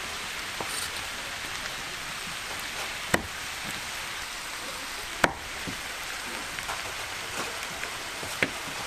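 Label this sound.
knife chopping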